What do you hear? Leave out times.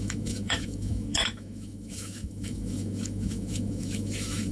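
A kitchen utensil scraping and clinking against a mixing bowl as sugar is stirred into cream cheese. There are about five sharp clinks spread through it, over a steady low hum.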